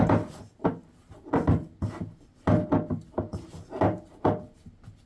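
A hand kneading very soft milk yeast dough in a ceramic bowl: irregular dull thuds and rubbing as the dough is pressed and turned, about one or two a second.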